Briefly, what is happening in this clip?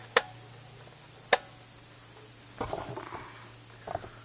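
A plastic Nerf Barricade blaster being loaded with foam darts by hand.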